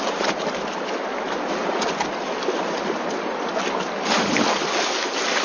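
Rushing stream water splashing as a black bear cub lunges through the shallows after salmon, with repeated sharp splashes and a heavier burst of splashing a little over four seconds in.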